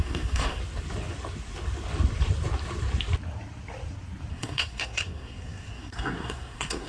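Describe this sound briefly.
Food frying and sizzling, with utensils clinking and knocking against a pan or dish as it is stirred.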